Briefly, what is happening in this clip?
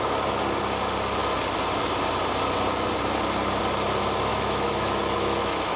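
Cessna 172XP's six-cylinder piston engine and propeller running at reduced power on final approach, heard from inside the cockpit as a loud, steady drone with airflow noise.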